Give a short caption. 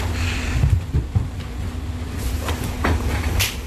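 Bare feet stepping and stamping on a wooden floor during taekwondo footwork: scattered sharp thumps and knocks over a steady low rumble and hum of the hall.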